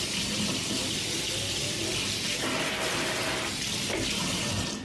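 Water running steadily from a spring-coil pull-down kitchen faucet into a stainless steel sink, shutting off near the end, with a small knock about four seconds in.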